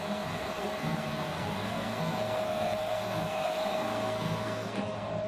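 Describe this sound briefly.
Handheld hair dryer blowing on freshly cut bangs: a steady rush of air with a steady whine from the motor.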